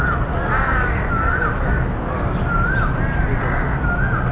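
Crows calling: a steady run of short, wavering calls, several a second, over a low steady background rumble.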